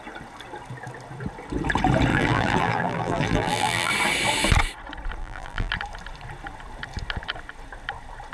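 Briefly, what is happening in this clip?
Scuba diver breathing through a regulator underwater.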